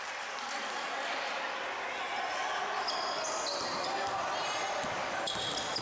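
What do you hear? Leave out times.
Basketball game in a gym: the ball bouncing on the hardwood court amid shouting and chatter from players and spectators, echoing in the hall.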